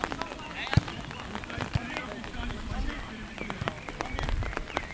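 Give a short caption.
Sideline sound of an amateur football game.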